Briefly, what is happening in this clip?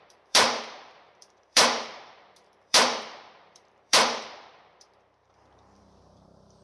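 A shot-timer beep.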